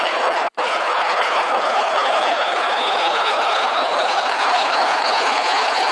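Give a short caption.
Boeing 737-800's CFM56-7B turbofan engines spooling up for the takeoff roll.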